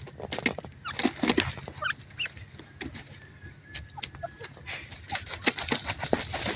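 Grey francolin giving soft, short clucking notes close up, among scattered sharp clicks. A rustling hiss builds over the last two seconds.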